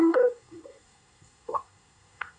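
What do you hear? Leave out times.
Samsung Galaxy phone interface sounds: two short rising 'plop' taps, a louder brief chime of a few steady tones between them.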